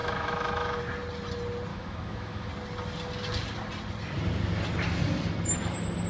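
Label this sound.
excavator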